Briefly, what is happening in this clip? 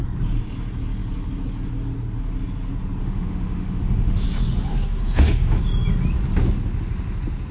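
Ikarus 127V city bus heard from inside the passenger cabin, its diesel engine running with a steady low drone as the bus moves.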